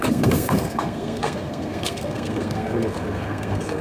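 Outdoor ambience with indistinct nearby voices and a few sharp clicks in the first second and a half, then a steady outdoor hiss.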